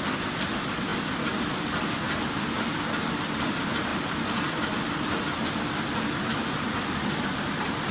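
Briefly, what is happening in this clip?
Heidelberg Speedmaster SM 102 sheet-fed offset printing press running.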